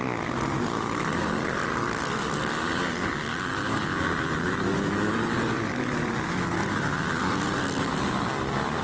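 Several motocross bike engines running at race pace, their overlapping engine notes rising and falling as the riders come down the track. The sound cuts off abruptly near the end.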